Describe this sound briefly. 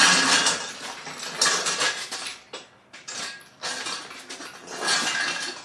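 Honda K20 engine on a steel engine stand being rotated by hand.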